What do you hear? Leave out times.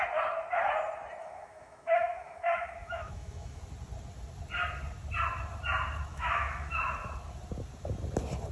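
Beagles baying on a rabbit's track, a rapid run of barks that thins out, pauses briefly and resumes in shorter bursts.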